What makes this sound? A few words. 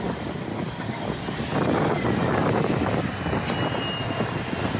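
streetcar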